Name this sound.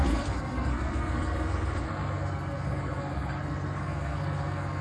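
tractor engine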